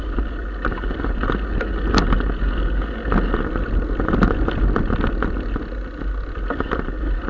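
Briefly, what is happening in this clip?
Wind buffeting the camera microphone and mountain-bike tyres rumbling over a rough gravel track, with sharp knocks and rattles from bumps.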